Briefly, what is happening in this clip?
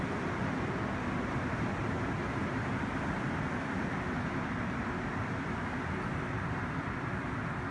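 Montreal Metro MR-73 rubber-tyred subway trains running through underground stations: a steady, loud running noise with a low hum.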